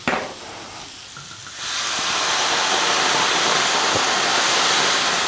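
White wine poured into a hot pan of sautéed mushrooms, hissing and sizzling as it hits the hot pan and boils off (deglazing). The hiss starts suddenly about one and a half seconds in and holds steady; a short knock comes just before it.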